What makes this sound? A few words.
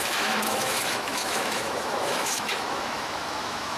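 soil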